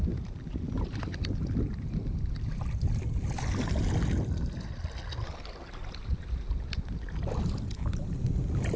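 Kayak paddle strokes splashing and dripping in calm sea water. A louder splash comes about four seconds in as a blade dips, all over a steady low rumble of wind on the microphone.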